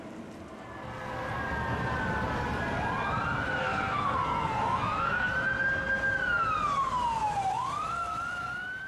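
Emergency vehicle siren wailing. It starts about three seconds in and slowly sweeps up and down in pitch, one rise or fall every second or two, over vehicle noise that grows louder.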